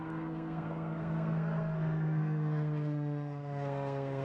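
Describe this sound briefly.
Small propeller aerobatic plane's engine and propeller droning overhead. The pitch climbs gently.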